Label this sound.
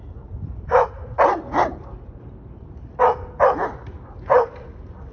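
dog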